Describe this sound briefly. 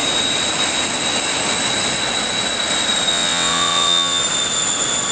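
Gloster Meteor T7's turbojet engines running on the ground.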